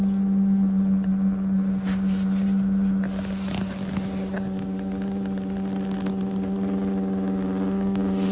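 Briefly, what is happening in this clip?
Tosuny 12 V DC water-cooling pump running, a steady hum with a stack of overtones. It sits on the floor rather than mounted in a PC, which makes it noisier.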